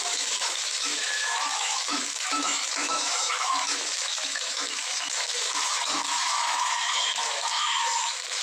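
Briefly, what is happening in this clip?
Garlic and shallots sizzling and crackling in hot oil in a stainless steel wok, stirred with a metal spatula that scrapes and knocks against the pan now and then.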